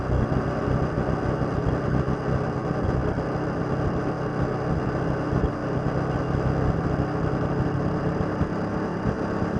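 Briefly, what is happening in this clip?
Motorcycle engine running steadily while riding, heard from on the bike with road and wind noise.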